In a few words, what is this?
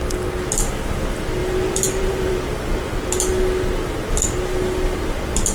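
computer mouse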